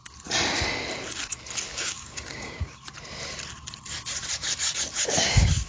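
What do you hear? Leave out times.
Sandpaper, 120 grit, rubbed rapidly back and forth around the rusty metal shaft of a tractor rock shaft valve, in spells of quick scraping strokes with short pauses. The sanding is meant to clean off rust so that the stuck shaft turns freely.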